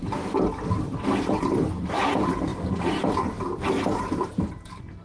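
Jabsco manual marine toilet hand pump being worked up and down, water sloshing and gurgling through the bowl and pump with each stroke, about one stroke a second, stopping near the end.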